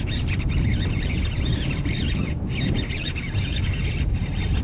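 Birds calling in a continuous, wavering chatter with a few short breaks, over a low rumble.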